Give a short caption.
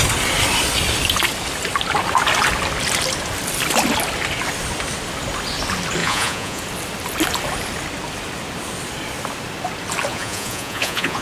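Canoe paddle working the water: swishing strokes with water trickling and dripping off the blade, and short sharp knocks scattered through.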